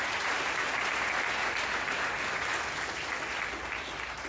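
Audience applauding, a mass of hand claps that tails off near the end.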